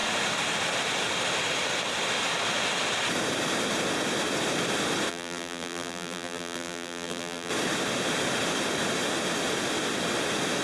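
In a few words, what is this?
waterfall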